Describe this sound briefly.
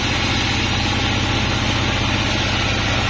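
Large Bandsaw36 band sawmill running steadily, its blade cutting lengthwise through a kapok log as it is fed along the carriage table.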